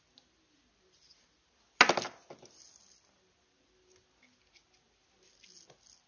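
Handling noises from parts on a workbench: one sharp knock about two seconds in, then a few faint clicks near the end.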